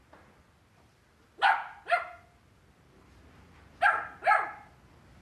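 Airedale terrier puppy giving four short, high-pitched play barks in two quick pairs, about two and a half seconds apart.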